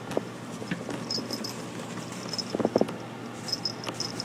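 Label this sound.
dog paws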